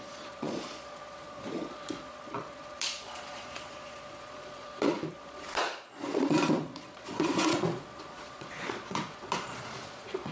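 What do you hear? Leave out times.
Modelling clay being picked and scraped by hand off the edges of a wooden mold box, with scattered small clicks and knocks as the mold is handled, over a faint steady hum.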